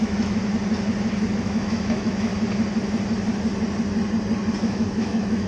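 Diesel engine of a train idling: a steady, low drone with a fast throb.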